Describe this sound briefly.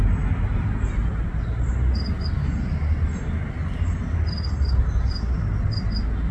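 Outdoor ambience.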